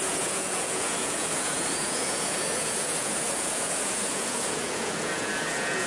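Live-steam gauge 1 model of the LMS Turbomotive running under its steam turbine: a loud, steady rushing hiss of steam, with a faint rising whine about two seconds in.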